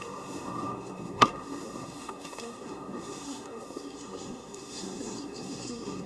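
Sewer inspection camera being pushed steadily down a 3-inch roof vent pipe: a continuous rumbling scrape of the camera head and push rod along the inside of the pipe, with one sharp click about one and a half seconds in.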